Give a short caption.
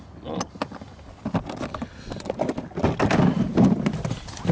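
Irregular knocks, clicks and rattles of things being handled aboard a small boat.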